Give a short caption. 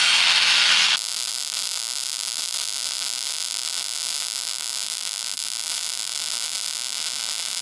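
Electric arc welding on a steel air-compressor tank, patching a hole: a steady arc crackle.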